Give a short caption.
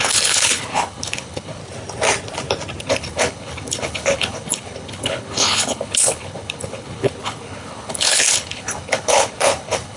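Close-up eating: crisp, crunchy bites and tearing of toasted garlic bread in a few separate bursts.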